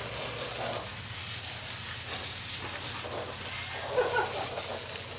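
Golf cart on the move: a steady hiss of tyres and wind with a low, even hum underneath.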